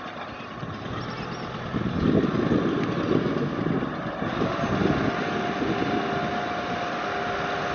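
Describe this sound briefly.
Kubota M6040SU tractor's four-cylinder diesel engine running steadily while it pulls a rotary tiller through flooded paddy mud.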